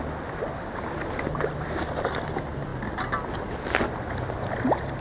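Shallow river water moving and splashing around a wading angler, with a few faint scattered ticks.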